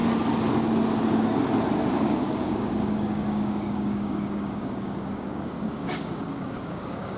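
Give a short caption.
Heavily loaded trucks' diesel engines labouring slowly up a steep climb, a steady low drone.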